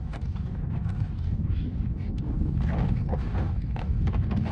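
Wind rumbling on the microphone and sea water moving around a small outrigger boat, with scattered short clicks.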